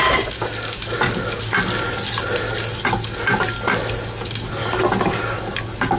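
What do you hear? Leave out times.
Garlic butter and freshly added lemon juice sizzling in a stainless steel saucepan while a wooden spoon stirs it. Many short clicks and knocks from the spoon against the pan.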